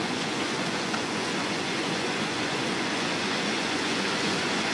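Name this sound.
rain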